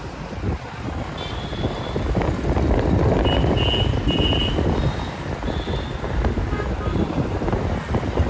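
Wind buffeting the microphone and engine and road noise from a motorbike riding in city traffic, louder from about two seconds in. A few short high beeps sound from the traffic partway through.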